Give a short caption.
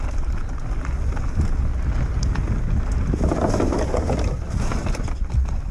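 Mountain bike riding down a dry dirt trail: wind rumbles on the microphone while the tyres crunch over dirt, stones and dry leaves and the bike rattles.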